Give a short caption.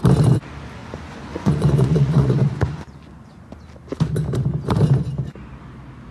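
A basketball bouncing on an outdoor asphalt court: a few scattered sharp thuds, with stretches of low rumbling noise between them.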